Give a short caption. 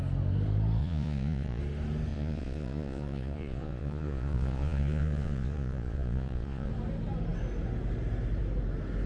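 Steady city street traffic rumbling.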